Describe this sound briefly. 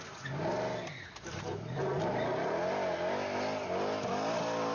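Mercedes-Benz C-Class engine revving hard, its pitch climbing and dropping again and again, while the rear tyres spin and squeal through a smoky burnout drift.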